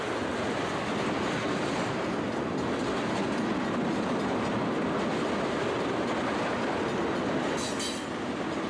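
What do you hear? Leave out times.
Railroad tank cars of an ethanol train rolling past close by: a steady, loud rumble of steel wheels on rail with clickety-clack over the rail joints.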